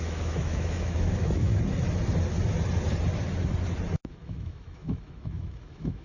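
Loud wind and road rumble with rain hiss inside a moving car, with wind buffeting the phone's microphone. After a sudden cut about three and a half seconds in, a quieter car interior with soft low thumps about once a second, fitting the sweeps of a windscreen wiper.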